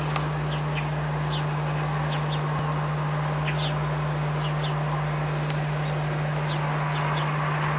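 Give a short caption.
Small birds calling: repeated short, high chirps that each drop sharply in pitch, over a steady low hum.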